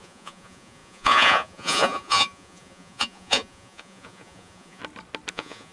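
A spoon clinking and scraping in a bowl of oatmeal: a few sharp clinks and short scrapes in the first half, then a quick run of small light taps near the end.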